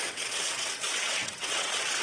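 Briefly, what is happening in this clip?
Clear plastic bag and thin wrapping sheet crinkling as a rifle scope is pulled out and unwrapped by hand.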